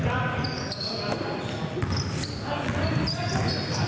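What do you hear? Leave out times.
Basketball being dribbled and bouncing on a hardwood gym floor, with players' indistinct shouts echoing in a large gymnasium.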